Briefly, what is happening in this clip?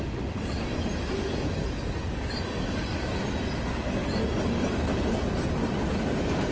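Norfolk Southern freight train H70 rolling past: a steady loud rumble of freight cars, with repeated wheel clicks over the rail joints and occasional faint high wheel squeaks.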